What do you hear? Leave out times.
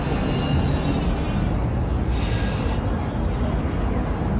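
Steady low rumble of outdoor city street noise.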